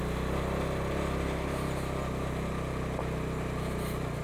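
Bajaj Dominar motorcycle's single-cylinder engine running steadily as the bike is ridden slowly up a gravel track.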